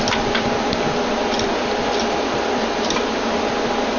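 Computer mouse clicking several times at uneven intervals over a steady faint hiss.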